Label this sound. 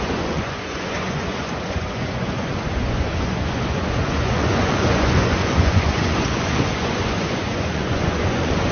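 ocean waves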